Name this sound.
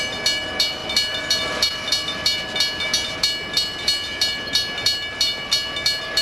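crossing bell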